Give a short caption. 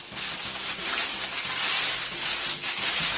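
Thin plastic bag rustling and crinkling as it is untied and tipped out, with wrapped Bourbon Petit snack packets sliding out onto a wooden floor.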